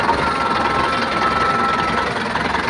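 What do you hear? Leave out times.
Sonalika DI-60 RX tractor's diesel engine idling steadily.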